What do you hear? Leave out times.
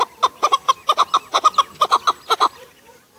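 Chukar partridge calling: two long runs of rapid, repeated clucking notes, each building in loudness.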